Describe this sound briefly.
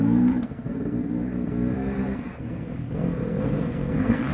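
Several enduro dirt bikes riding past one after another, their engines revving up and dropping back repeatedly as the riders work the throttle.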